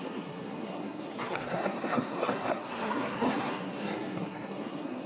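River water rushing steadily over rocks, with a couple of seconds of splashing about one and a half seconds in as a swimmer surfaces and thrashes in the water.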